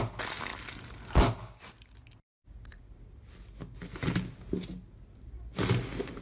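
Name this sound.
slime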